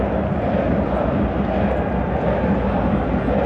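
Football supporters' crowd in a stadium stand, many voices chanting together in a loud, steady din.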